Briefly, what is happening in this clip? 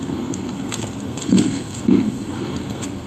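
Close-up eating of a baked Cambrian clay cookie coated in clay paste.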